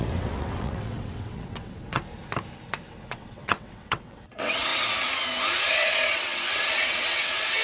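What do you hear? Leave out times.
Sharp hammer taps fitting a ferrule onto a wooden knife handle.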